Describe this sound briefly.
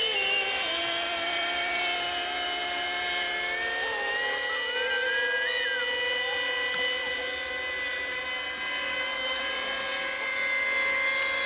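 Several radio-controlled model racing boats running flat out on the water: their small motors make overlapping high-pitched notes that each rise and fall in pitch as the boats circle the course.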